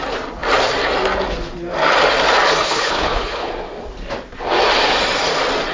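OO gauge model coach pushed by hand back and forth along curved track on a hollow wooden baseboard, its wheels rumbling on the rails in four passes of about a second or two each. It is a running test of the coach on the curve.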